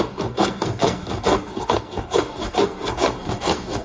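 Cucumber grated by hand on the metal blade of a plastic box grater: steady rhythmic rasping strokes, about three a second.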